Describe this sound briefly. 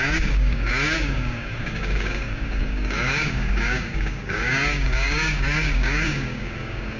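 A DRR 50cc youth quad's small engine revving up and down again and again as it is ridden around a dirt track, its pitch climbing and dropping with each twist of the throttle. Short rushes of noise break in all the way through.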